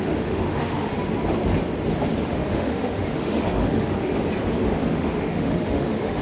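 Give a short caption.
Train rolling slowly along the track, heard from aboard a car: a steady rumble of the cars with wheels clacking over the rail joints.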